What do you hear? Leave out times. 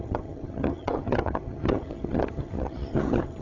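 Crunchy chewing of edible slate bar.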